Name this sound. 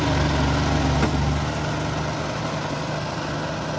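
tiller engine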